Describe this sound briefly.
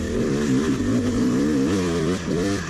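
Yamaha 250 two-stroke dirt bike engine heard from on board while riding a rutted trail, its pitch rising and falling as the throttle is rolled on and off, with brief drops in level when the throttle is chopped.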